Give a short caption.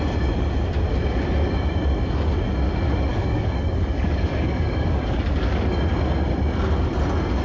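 Empty coal hopper wagons of a freight train rolling past close by: a steady heavy rumble of wheels on rail with wheel clatter, a few sharp clanks, and a faint steady high ringing over it.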